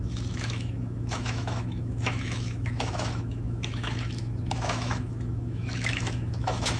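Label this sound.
pouring liquid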